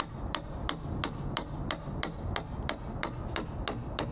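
Hammer tapping on a catamaran's rudder kick-up bracket, about three light, evenly spaced strikes a second, driving the sacrificial plate back into the bracket.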